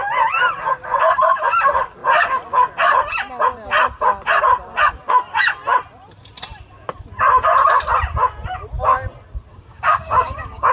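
A dog barking and yipping in rapid, high-pitched volleys of several barks a second, pausing briefly about two thirds of the way through and again near the end.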